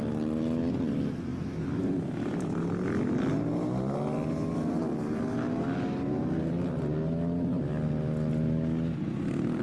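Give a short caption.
Supermoto motorcycle engines revving hard and easing off as the bikes accelerate, shift and brake through the course, the pitch climbing and dropping again over and over.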